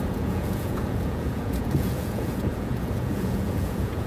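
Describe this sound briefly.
Steady low rumble of a car's engine and tyres heard from inside the cabin as it drives through a flooded street, with a few brief faint hisses.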